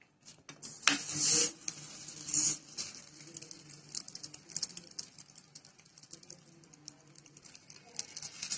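A frozen paratha is handled out of its plastic sheet and laid in a hot nonstick pan, with two short rustles about a second in and again near three seconds. It then crackles and ticks faintly as it heats and is pressed with a silicone spatula.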